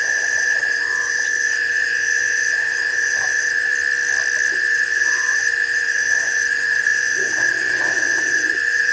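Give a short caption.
Night chorus of insects and frogs.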